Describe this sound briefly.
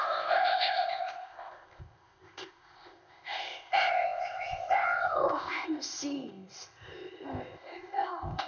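Children's voices shrieking, exclaiming and giggling in a small tiled room.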